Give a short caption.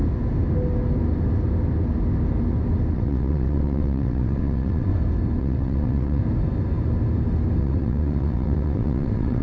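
Airbus A320 turbofan engines at takeoff power, heard from inside the cabin over the wing during the initial climb after liftoff: a steady, loud rumble with a constant hum of engine tones running through it.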